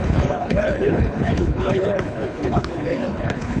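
Football being played off a player's foot: several sharp thuds of boot on ball, spaced irregularly. People talk in the background.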